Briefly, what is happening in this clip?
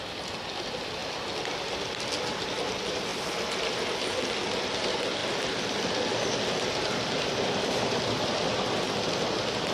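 Piko BR 64 G-scale garden-railway model train with a long passenger consist rolling past on outdoor track. The wheels make a steady rolling noise with scattered clicks over the rail joints, growing louder as the train comes closer.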